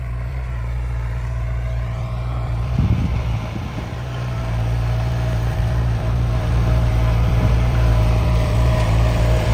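New Holland 3630 tractor's diesel engine running hard on a trial run, with a steady whine over the engine note. A brief knock comes about three seconds in, and the engine grows louder from about four seconds and then holds steady.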